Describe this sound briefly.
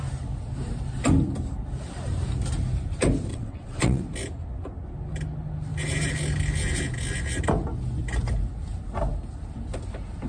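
Car seat belt being worked by hand: webbing drawn out of and sliding back into its retractor reel.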